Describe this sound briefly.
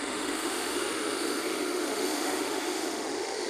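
Jet engines of a Boeing 737 on the ground at taxi power.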